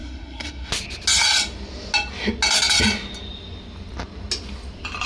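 A metal spoon clinking and scraping against a stainless-steel kadai as ghee is scooped off it into the pan: a few short scrapes, the loudest about a second in and about two and a half seconds in, with separate clicks between.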